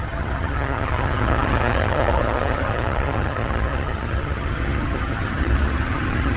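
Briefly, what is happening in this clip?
Train passing on the elevated railway overhead.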